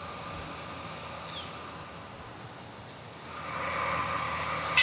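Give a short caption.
Crickets chirping steadily in an even, rapid pulse.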